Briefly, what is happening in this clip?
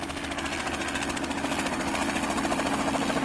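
Robinson R44 helicopter coming in to land, its two-blade main rotor beating over its six-cylinder Lycoming piston engine.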